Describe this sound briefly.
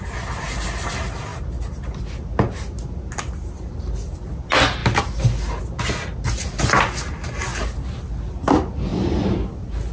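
Paper and card being handled by hand on a desk: rustling, sliding and light tapping.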